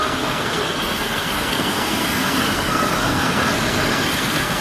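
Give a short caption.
Electric passenger trains running past at speed on the line: a steady rush of wheel and rail noise with faint gliding whines.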